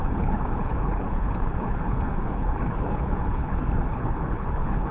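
Car driving on a paved road, heard from inside the cabin: a steady rumble of tyres and engine.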